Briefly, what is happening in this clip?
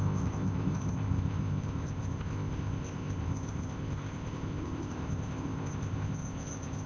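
GMC 370 big-block V8 of a 1958 Chevrolet 3600 truck running steadily under way, heard from inside the cab along with road noise. A high-pitched squeak chirps over and over above it.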